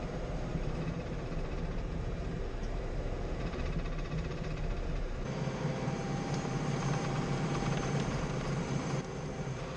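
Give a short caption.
John Deere 5085M tractor's four-cylinder diesel engine running steadily, heard from inside the cab.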